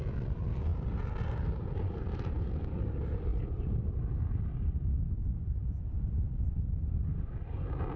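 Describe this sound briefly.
Twin General Electric F414 turbofans of an F/A-18F Super Hornet, a loud jet roar as it takes off and climbs away.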